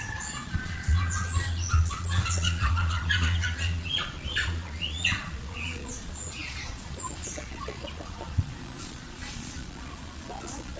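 Free-range chickens clucking, with a high, short chirp repeating about once a second over it.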